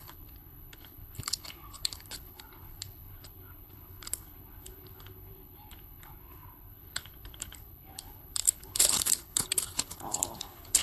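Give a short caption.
A thin foil blind-pack wrapper being peeled and torn open by hand.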